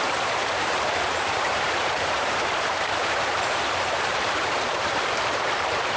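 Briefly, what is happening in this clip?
Floodwater flowing over a road, a steady rushing noise.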